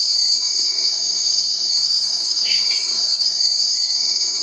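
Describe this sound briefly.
Insects buzzing in one steady high-pitched drone.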